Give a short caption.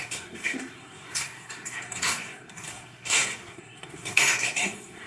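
Thin metal chain on a pet monkey's collar rattling and clinking as the monkey scrambles and is grabbed.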